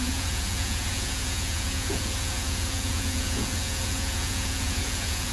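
Pedrazzoli Bend Master 75 CNC tube bender running idle: a steady, loud machine hum with a low drone and a faint steady tone.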